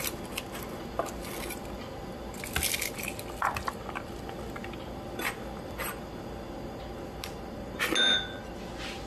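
Sliced onions being dropped by hand into a metal cooking pot over raw fish, with soft scattered taps and light clinks. About seven and a half seconds in comes a sharp metallic clank that leaves the pot ringing briefly.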